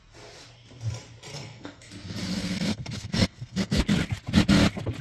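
Sewing machine stitching: after a quieter start, the motor and needle run in a fast, uneven patter of strokes from about halfway through.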